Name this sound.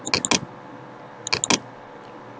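computer mouse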